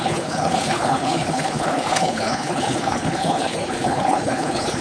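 Infinity-pool water lapping and trickling in a steady, gentle wash.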